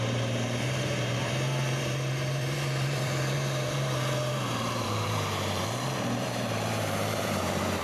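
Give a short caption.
Turbocharged International Harvester diesel tractor running flat out while pulling a weight-transfer sled, with a high turbo whistle over the engine.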